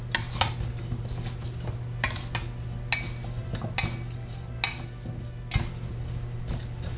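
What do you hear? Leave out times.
Wooden turner stirring and tossing oil-coated butternut squash cubes in a stainless steel mixing bowl.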